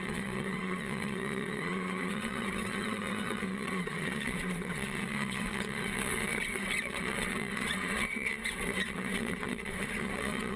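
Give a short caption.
Engine of a Class 1 off-road racing buggy heard from on board at race pace, its revs rising and falling again and again through the corners and gear changes.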